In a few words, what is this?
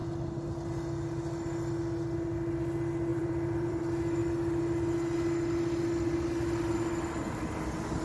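freight train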